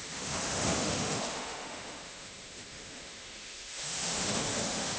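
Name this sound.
sea waves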